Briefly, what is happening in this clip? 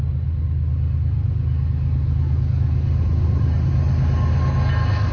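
Diesel freight locomotives approaching, their engine rumble growing steadily louder.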